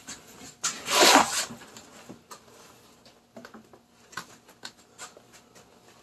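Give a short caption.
An old vinyl door-card covering and its hardboard backing being handled on a wooden workbench.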